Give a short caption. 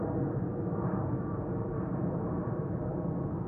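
Airplane passing overhead, its engines giving a loud, steady drone with several held tones.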